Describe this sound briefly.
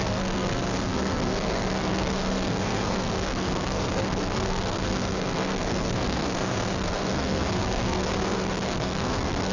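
Microlight trike's engine and propeller running steadily in cruise, with heavy wind rushing over the open cockpit. A constant low hum with a few higher steady tones sits under the wind noise.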